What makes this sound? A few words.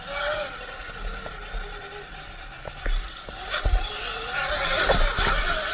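dirt bike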